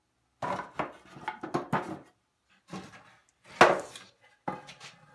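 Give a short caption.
Wooden boards knocking and scraping against each other and against the wooden rack as they are sorted and pulled out.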